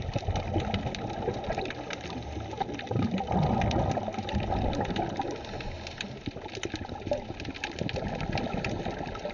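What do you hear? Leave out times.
Scuba diver breathing through a regulator underwater.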